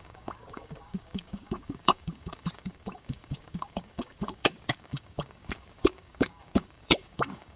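A run of sharp, evenly spaced knocks, about three a second, stopping shortly before the end, then one louder thump.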